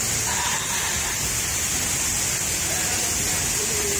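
Heavy rain falling steadily onto wet paving, a constant even hiss.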